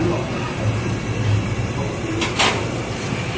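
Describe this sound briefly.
Marinated chicken sizzling in a stainless steel frying pan while metal tongs scrape and turn the pieces.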